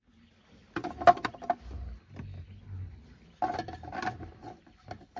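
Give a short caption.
Boiled eggs clacking and knocking against a metal pot and each other as they are lifted out one by one.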